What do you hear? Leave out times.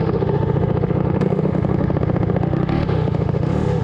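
Mini bike's small engine running at a steady pitch while riding, with brief rattles from the bike several times.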